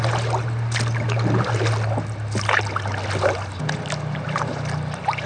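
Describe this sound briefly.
Kayak paddles dipping into the water with repeated splashing strokes.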